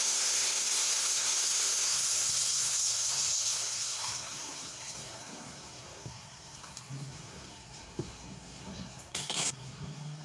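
Lassi-and-gram-flour kadhi batter poured into hot oil with fried whole spices in a steel pot. The oil hisses loudly at first, then dies down over about five seconds as the liquid cools it. Two sharp knocks come near the end.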